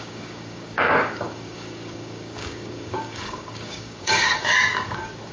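Metal serving spoon clinking and scraping against a ceramic bowl as a chickpea and vegetable mix is stirred. One sharp clink comes about half a second in, then a short run of clinks and scrapes a little past the middle.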